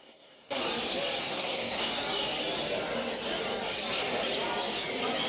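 Loud, dense din of a crowded bird-show hall, many voices mixed with the calls and screeches of caged parrots. It cuts in suddenly about half a second in after a quieter stretch.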